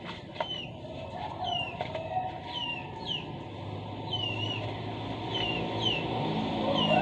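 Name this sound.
bird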